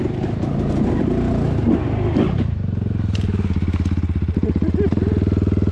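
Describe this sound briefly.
Enduro dirt bike engines revving up and down over and over.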